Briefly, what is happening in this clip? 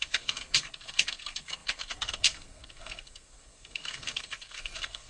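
Typing on a computer keyboard in quick runs of key clicks, broken by short pauses.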